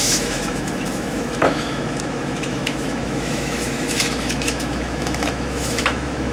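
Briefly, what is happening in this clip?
Hands handling the card-sized packaging of a Cardsharp wallet knife.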